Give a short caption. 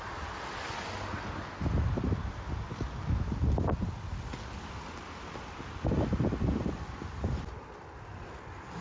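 Skateboard rolling over asphalt and paving, a rough rumble that swells and fades with gusts of wind on the microphone, with a few sharp clacks from the board along the way.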